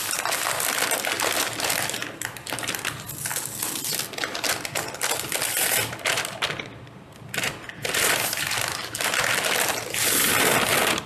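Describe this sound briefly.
A white paper bag rustling and crinkling as it is handled, opened and its contents pulled out, in two stretches with a short pause between them.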